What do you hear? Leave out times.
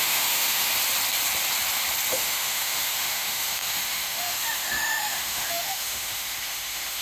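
Food frying in hot oil in a pan, with a utensil knocking against it now and then.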